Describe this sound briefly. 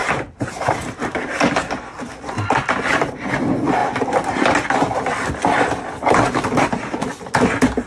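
A flexible drain-cleaning shaft being handled and worked into the plastic drum of a Ridgid K9-204 machine: irregular scraping, rubbing and clattering, with a few sharper knocks.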